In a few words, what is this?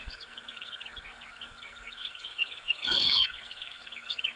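owlet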